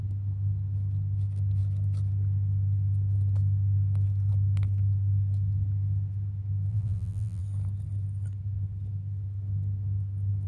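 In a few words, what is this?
hum and surf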